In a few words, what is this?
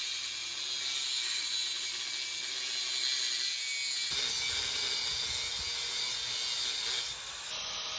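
angle grinder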